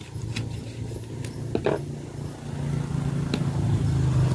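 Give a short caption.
An engine running close by.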